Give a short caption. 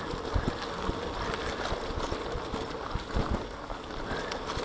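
Bicycle rolling fast over a rough, leaf-strewn dirt trail, heard from a handlebar-mounted camera: steady tyre and rattle noise with sharp knocks from bumps.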